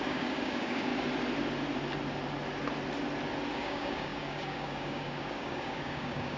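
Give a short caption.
Lexus LC500's 5.0-litre V8 idling steadily.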